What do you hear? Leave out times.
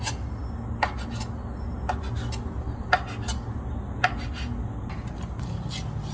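Rice cakes and wooden skewers being handled.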